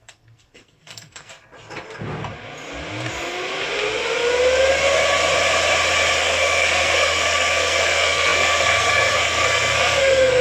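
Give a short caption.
Dell PowerEdge T310 server's cooling fans spinning up at power-on.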